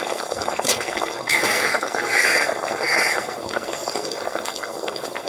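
Potato curry simmering in a metal kadai with a soft steady bubbling. Two sharp knocks come about a half and one seconds in.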